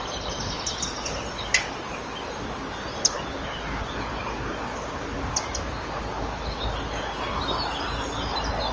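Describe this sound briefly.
Bird chirping in quick runs of high, thin notes, over a steady hiss.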